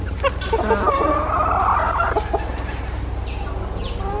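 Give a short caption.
Buff Silkie chickens clucking and calling in short bursts.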